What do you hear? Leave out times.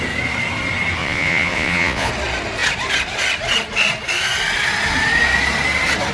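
Small electric motor and gears of a battery-powered toy dump truck whining steadily and high as it drives, the pitch wavering a little with its speed.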